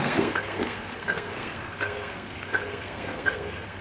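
VHF telemetry receiver sounding a wildlife radio collar's signal: short, faint beeps at a steady pace, about one every three-quarters of a second.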